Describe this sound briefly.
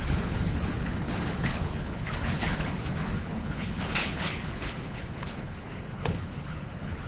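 Freight train's covered hopper cars rolling past on steel wheels.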